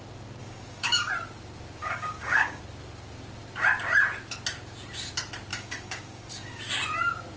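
A pet cockatiel's talking chatter: short calls that slide in pitch about a second apart, a quick run of clicks about halfway through, then one more call near the end.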